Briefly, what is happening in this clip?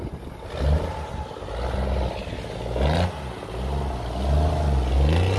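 Nissan Patrol K160's engine revving under load off-road.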